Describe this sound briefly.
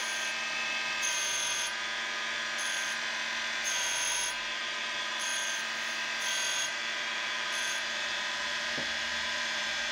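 Surface grinder's wheel grinding a mild steel block.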